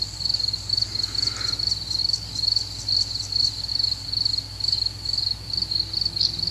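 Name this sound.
cricket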